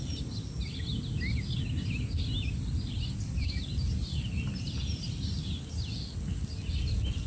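Small birds chirping faintly and continuously, many short calls overlapping, over a low steady rumble.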